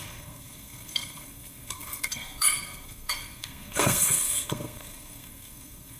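Hands scooping damp potting mix from a stainless steel bowl and pressing it into a plant pot: faint scraping and rustling of soil, with a few sharp clicks against the metal bowl and a longer rustle about four seconds in.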